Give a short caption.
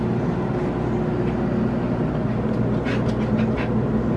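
Steady machine hum with several even, unchanging tones.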